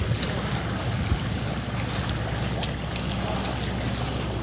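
A motor running steadily with a low, even hum, with wind on the microphone and a few faint ticks.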